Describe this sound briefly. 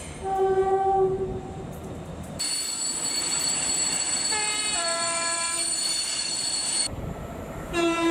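A run of short clips of British passenger trains sounding their horns, cut one after another: loud two-note horn blasts from different trains, each stepping between a higher and a lower note.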